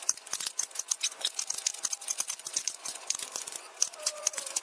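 Rapid, irregular metallic clicking and clinking of a hand wrench working a 15 mm hub mounting bolt loose on the front steering knuckle.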